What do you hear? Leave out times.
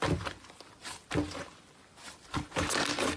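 Thick pale slime being stretched, folded and pressed by hand, giving a dense run of irregular sticky clicks and crackles.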